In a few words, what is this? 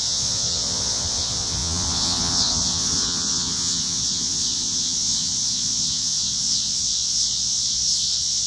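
insects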